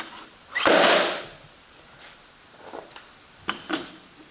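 Rubber bumper plate slid onto a steel barbell sleeve, clanking once loudly against the plates already loaded about a second in, the metal ringing as it dies away. A few lighter clicks follow near the end as the plate is pushed along the sleeve.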